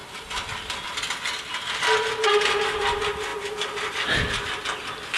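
Metal bunker door being forced open, its hinges grinding and scraping, with a long steady squeal starting about two seconds in and a low thump near the end.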